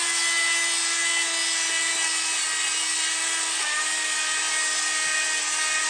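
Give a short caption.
Battery-operated Zadak toy robot switched on and running.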